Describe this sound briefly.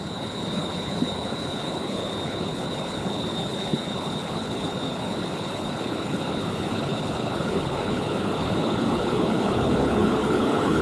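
Train running on the main line with a high, steady wheel squeal over the rumble of the wheels.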